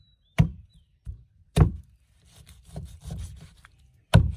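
Cleaver chopping cow's foot on a thick wooden chopping board: three sharp chops, the loudest near the end, with the blade sawing and scraping through skin and gristle between them.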